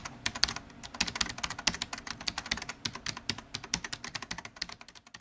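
Rapid typing on a computer keyboard, a dense run of key clicks, several a second. It fades slightly and cuts off abruptly near the end.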